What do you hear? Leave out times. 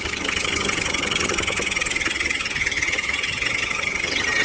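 Small electric motor and gearbox of a toy tractor running steadily with a fast, fine buzzing whir as it drives, pulling a loaded brick trolley.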